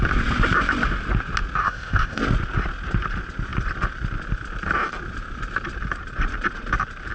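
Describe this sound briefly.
Dirt bike engine running and revving up and down as the bike is ridden along a rough trail, with scattered knocks and thumps from the bike over the ground.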